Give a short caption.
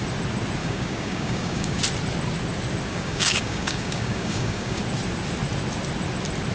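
A bamboo stick pressing and tapping in dry leaf litter: a few short clicks and rustles.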